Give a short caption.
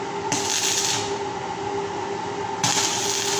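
Arc welding on the steel bars of a round grill grate.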